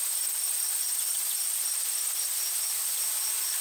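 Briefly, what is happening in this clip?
Insects calling: a steady high-pitched drone with a rapid, evenly pulsing chirp beneath it. Short clusters of quick high bird chirps break in now and then.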